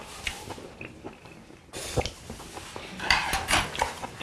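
Metal chopsticks clicking against plates while someone chews raw beef, with a sharp clink near the end.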